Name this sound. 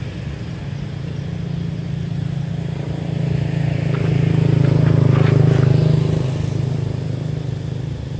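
vehicle engine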